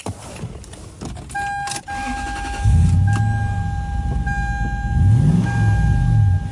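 Keys rattle, then a car's warning chime starts sounding as a steady tone broken about once a second. About three seconds in, the 2001 Toyota Sequoia's 4.7-litre V8 is cranked, catches and runs, its revs rising and falling a couple of times, in a test start after replacing an ignition coil to cure a misfire.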